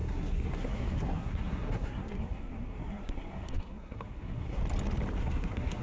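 Mountain bike rolling fast down a dirt trail: a steady low rumble of wind buffeting the microphone and tyres on the ground, with small clicks and rattles from the bike and one sharp knock about three and a half seconds in.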